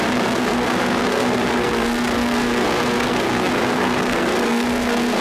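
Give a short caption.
Traxxas Slash 2WD RC truck's brushed electric motor and drivetrain whining, heard from a camera riding on the truck, over a constant rough noise of its tyres on asphalt.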